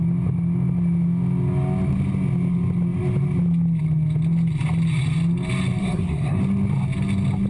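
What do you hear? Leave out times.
Race car engine heard from inside its stripped cabin, running hard and loud on a dirt track.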